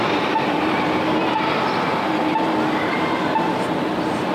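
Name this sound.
crosswalk signal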